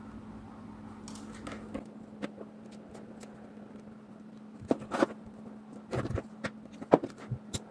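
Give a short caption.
Small PVC plastic pieces handled and set down on a cutting mat: scattered light clicks and taps.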